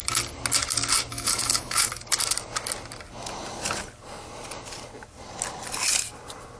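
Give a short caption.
Light metallic clinking and jingling from steel track bar hardware being handled.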